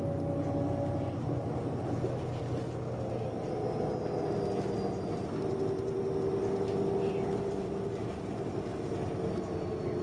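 Cabin of a 2006 New Flyer D40LFR transit bus under way: its Cummins ISM inline-six diesel and Voith automatic transmission running, with a steady whine that drifts slowly in pitch over a constant road and engine hum.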